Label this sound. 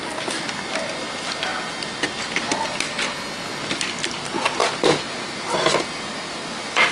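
handling clicks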